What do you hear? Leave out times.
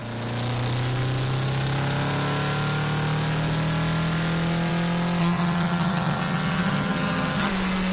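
Car engine heard from inside the cabin.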